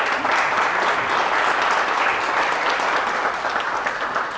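Audience applauding: steady clapping of many hands that begins just before and starts to fade near the end.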